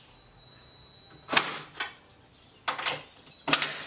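Drill driving a 10 mm socket onto a front-grille nut in about four short bursts, snugging the nut on plastic without over-tightening it.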